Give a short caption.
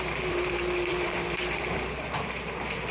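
Komatsu hydraulic excavator running, its engine droning and hydraulics whining on and off as the bucket works at a tree and brush.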